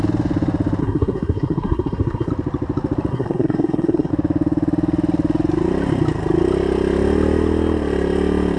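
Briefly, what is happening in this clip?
A Suzuki DR dual-sport motorcycle's single-cylinder four-stroke engine runs close to the microphone, idling steadily.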